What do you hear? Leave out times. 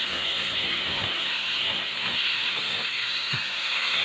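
Angle grinder with a sandpaper disc grinding the burnt, blackened steel soleplate of an electric iron clean: a loud, steady, abrasive hiss over the motor's whine.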